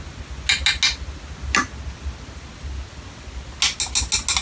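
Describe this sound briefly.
Sharp clicks and taps of a paintbrush against a hard palette as watercolour paint is mixed.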